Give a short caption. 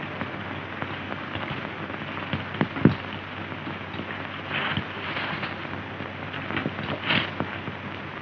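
Chickens clucking.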